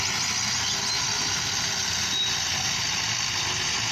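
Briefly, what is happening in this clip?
Heavy tipper truck driving slowly over rough ground: diesel engine running steadily under road and body noise.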